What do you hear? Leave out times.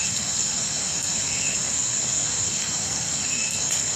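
Evening chorus of crickets and other insects: a steady, high-pitched shrill of several layered tones.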